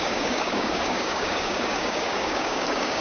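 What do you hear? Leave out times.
Shallow river running over a stony bed: a steady rush of water.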